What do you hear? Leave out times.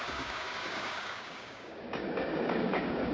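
Model trains rolling along OO gauge track with a steady rushing rattle.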